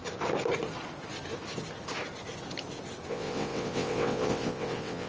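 Soft handling sounds of a tractor's air cleaner intake duct being pressed back into place by hand: a few short clicks and rubs about half a second in and again about four seconds in, over quiet room tone.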